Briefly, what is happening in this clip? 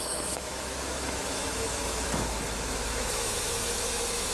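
Mercedes-Benz 560SL's 5.6-litre V8 idling steadily just after being started, heard at the open engine bay.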